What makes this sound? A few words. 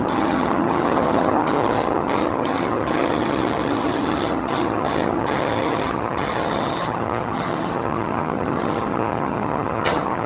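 air hose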